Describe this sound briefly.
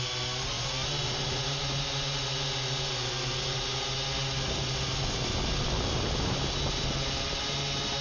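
Syma X8C quadcopter's four brushed motors and propellers whining steadily, heard up close from the camera mounted on the drone.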